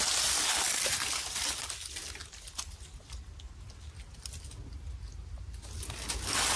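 Footsteps crunching through dry leaf litter, stopping for about four seconds in the middle, then starting again near the end.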